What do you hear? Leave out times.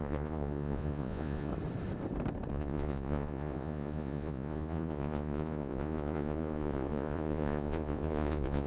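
Steady rush of wind buffeting the microphone, over the running noise of a vehicle driving across sand dunes.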